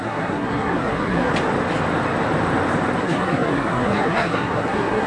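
Steady rumble of the car ferry MV Quinsam's engines and deck machinery, heard from its open car deck, slowly growing louder, with a few faint light ticks.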